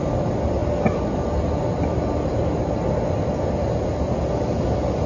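Steady outdoor ambient rumble and hiss from the crowded mosque surroundings, with a faint click about a second in.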